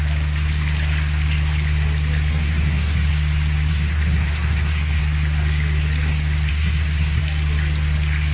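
Steady rain falling, with fine pattering drops, over a constant low hum.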